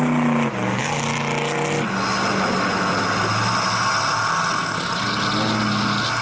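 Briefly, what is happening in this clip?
Car engine revving.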